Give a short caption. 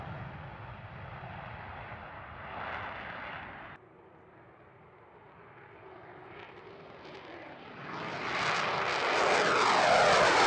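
F-16 fighter jet engine in three cuts. First a high whine while taxiing.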